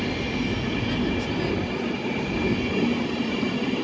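Passenger train coaches rolling past at close range: a steady rumble of wheels on the rails, with a faint thin high whine over it.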